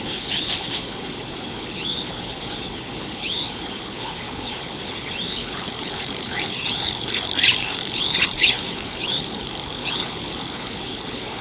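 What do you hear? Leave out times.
Wild birds chirping.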